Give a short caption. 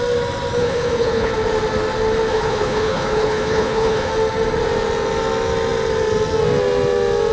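Mini quadcopter's Sunnysky 2300 kV brushless motors and propellers buzzing in flight, heard from a camera mounted on the frame. The pitch keeps wavering up and down as the throttle changes through fast, low turns.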